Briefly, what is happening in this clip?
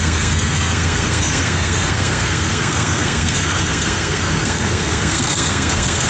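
Bus engine running with tyre and road noise, heard from inside the bus as a steady low drone.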